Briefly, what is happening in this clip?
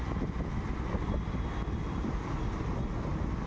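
Wind buffeting the microphone of a moving two-wheeler, mixed with steady road and engine noise from riding in traffic.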